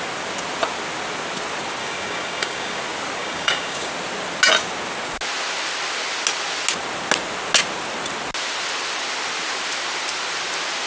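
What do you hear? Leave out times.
Rushing water of a rocky mountain stream.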